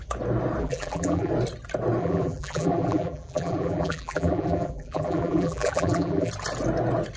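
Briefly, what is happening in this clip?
Brastemp Eggo 1 kg mini washing machine agitating its load in water during the fabric-softener rinse.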